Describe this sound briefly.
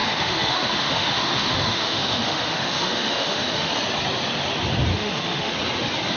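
Canal water rushing steadily through the regulator gates and churning into foam below.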